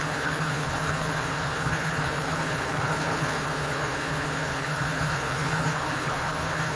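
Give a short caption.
Hexacopter's six electric motors and propellers whirring steadily, picked up by a camera mounted on the craft itself.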